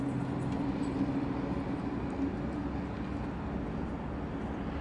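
Steady low motor hum, like a nearby vehicle engine idling, over a constant outdoor traffic noise.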